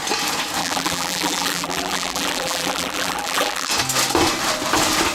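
Frozen vegetable scraps poured from a plastic bag into an empty stock pot. It makes a continuous dense rattle of many small hard pieces striking the pot and one another.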